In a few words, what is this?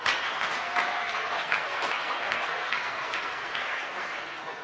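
crowd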